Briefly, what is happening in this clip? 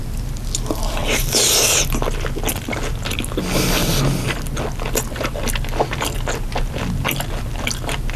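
Close-miked chewing of a whole mouthful of raw olive flounder (gwang-eo) sashimi.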